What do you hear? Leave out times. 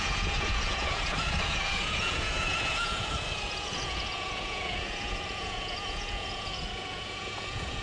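Traxxas TRX-4 scale crawler running on Traxx Deep Terrain track units: the electric motor and drivetrain whine.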